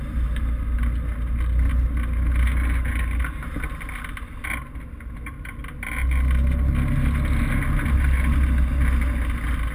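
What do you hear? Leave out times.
Rushing wind over a wing-mounted camera's microphone on a hang glider in flight: a steady low rumble and hiss.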